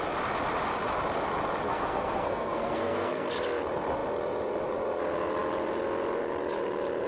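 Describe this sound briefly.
Drag-racing motorcycles accelerating hard down the strip, their engines revving up in rising steps through each gear change.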